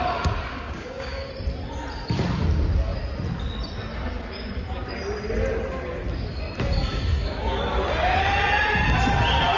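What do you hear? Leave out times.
Indoor volleyball play on a wooden court in a large, echoing sports hall: the ball being struck and bouncing on the floor, with players calling and shouting.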